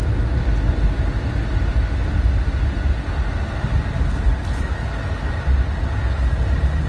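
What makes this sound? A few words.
car interior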